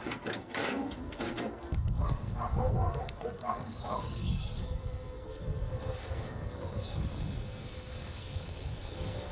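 Charcoal fire crackling with sharp clicks, then thuds and brief metallic ringing as a round steel grill grate is set down onto the fire pit's steel ring. A bird chirps twice.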